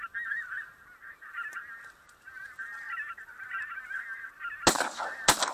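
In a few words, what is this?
geese and shotguns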